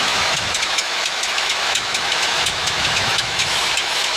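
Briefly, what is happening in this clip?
Steady hiss of flight noise in the cockpit of a Boeing 737-800 on approach.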